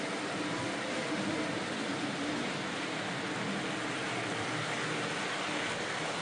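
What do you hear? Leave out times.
Model electric trains running on their track.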